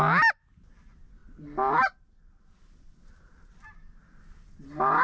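Hand-held goose call blown in three loud honks, each rising in pitch and breaking at the top; the third comes after a longer pause.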